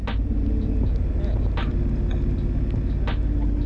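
Triumph Street Scrambler's 900 cc parallel-twin engine running at a steady cruise, heard from the rider's seat over a low wind rumble on the microphone. Three short ticks come about a second and a half apart.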